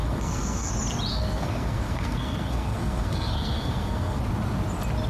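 Birds calling in the trees, several short chirps, over faint boot steps of a small squad marching on tarmac and a low steady rumble.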